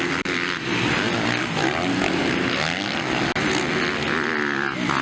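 Motocross dirt bike engines revving hard under racing load, pitch climbing and dropping again and again through gear changes as the bikes pass close by. The sound drops out briefly twice.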